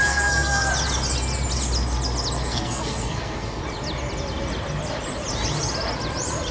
AVes y Gallos cerca del lugar de hospedaje.
Casanare, Colombia, June 2013